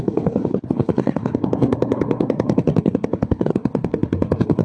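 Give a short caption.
Automatic machine-gun fire on a live-fire range.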